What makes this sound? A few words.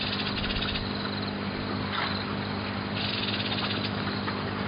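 animal call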